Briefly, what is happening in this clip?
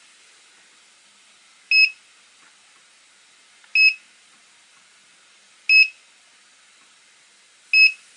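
Hobby LiPo charger beeping.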